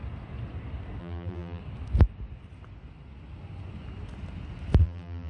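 Wind buffeting the microphone: a steady, gusting low rumble, with two sharp thumps about two and four and a half seconds in.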